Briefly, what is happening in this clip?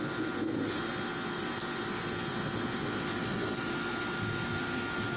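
Steady rain falling with scattered drips, over a few constant humming tones.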